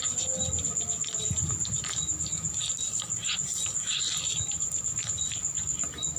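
A kitten licking its fur as it grooms: faint, irregular small clicks and rasps of the tongue, over a steady high-pitched whine.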